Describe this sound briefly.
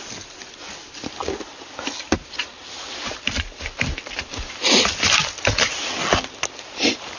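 Dry forest-floor litter rustling and crackling as it is trodden and handled, with scattered small snaps and scrapes.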